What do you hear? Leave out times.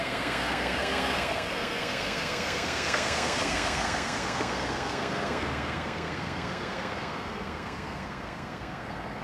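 Road traffic noise: a motor vehicle passes.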